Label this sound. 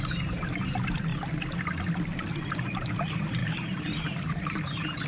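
stream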